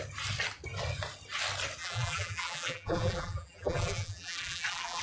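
Gloved hands kneading moist fine-bulgur köfte dough in a stainless steel tray: faint, irregular squelching and scraping strokes of the dough pressed and rubbed against the metal, about two or three a second.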